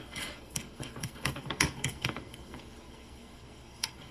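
A utensil clicking and scraping against a stainless steel saucepan as mashed potatoes are stirred: irregular light clicks, thick in the first two and a half seconds, then one more about four seconds in.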